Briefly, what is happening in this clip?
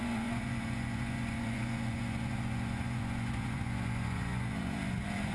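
Sport-bike engine heard from on board at high revs, its pitch climbing under acceleration and dropping sharply at gear changes and braking several times, over a steady rush of wind noise.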